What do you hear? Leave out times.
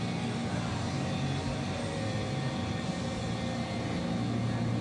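A steady low rumble with a faint steady hum above it, holding at an even level throughout.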